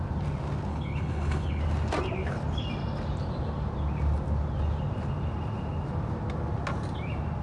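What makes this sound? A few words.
gravel scraping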